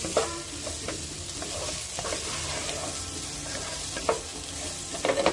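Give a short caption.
Boiled potato pieces frying in oil in a pan with a steady sizzle, while a spatula stirs and scrapes them against the pan, giving irregular scraping knocks.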